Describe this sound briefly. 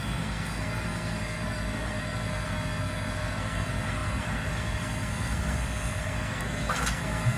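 Boom truck's engine running steadily with a low hum as the crane is worked.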